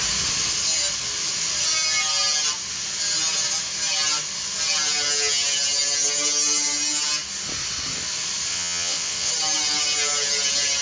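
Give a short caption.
Handheld electric angle grinder switched on and grinding steel: a steady high hiss of the disc on the metal over the motor's whine. The whine's pitch dips and recovers again and again as the disc is pressed into the work.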